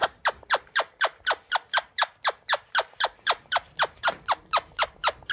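Indian ringneck parakeet giving a rapid, even series of short, sharp screeches, each falling steeply in pitch, about four a second.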